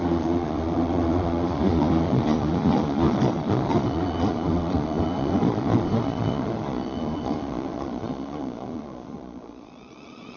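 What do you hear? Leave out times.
Electric multiple-unit trains on the rails: first a steady rumble of wheels as a train runs past the platform.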